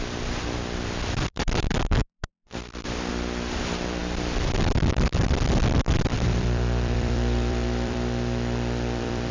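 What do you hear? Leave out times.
The UMX Turbo Timber's small brushless electric motor and propeller heard from on board in flight: a buzzing drone of several steady tones that shift as the throttle changes, over a heavy rush of air noise.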